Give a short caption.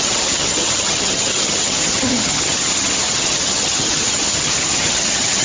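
Steady rushing hiss of a small waterfall cascading down rocks.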